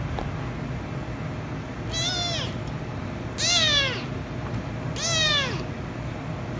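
A young orange-and-white kitten meowing three times, about a second and a half apart. Each call is high-pitched and rises, then falls away.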